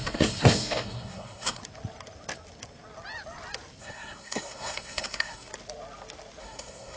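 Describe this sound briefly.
A flock of snow geese calling in flight, with many overlapping honks throughout.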